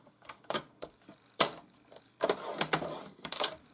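Paper trimmer's scoring blade pressed down and run along its track over cardstock to score a fold line: a few sharp clicks, the loudest about one and a half seconds in, then longer scraping strokes in the second half.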